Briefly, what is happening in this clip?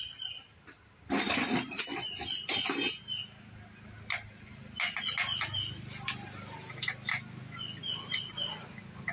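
Metal hand tools clinking and tapping on the valve-cover bolts of a Mitsubishi 4DR5 diesel engine that is not running.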